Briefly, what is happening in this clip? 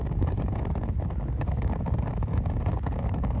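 Steady rush of wind buffeting a phone microphone over the road noise of a moving vehicle, heavy in the low end.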